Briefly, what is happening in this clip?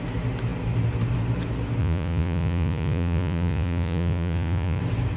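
Colored pencil scratching on watercolor paper in steady shading strokes, over a steady low hum.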